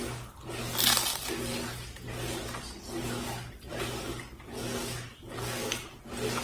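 A person chewing a mouthful of bagel with pumpkin spread: soft chewing sounds in a steady rhythm, a little more than one a second.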